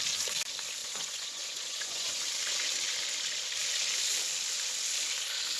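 Pieces of katla fish sizzling steadily as they fry in hot oil in a steel karahi, with a few light clicks of the spatula against the pan as the pieces are turned.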